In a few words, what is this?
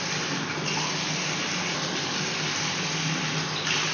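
water tap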